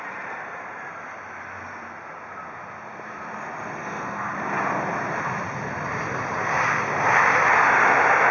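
Jet engines of an Airbus A319 on its landing rollout: a broad rushing engine noise that builds from about three and a half seconds in and is loudest over the last few seconds.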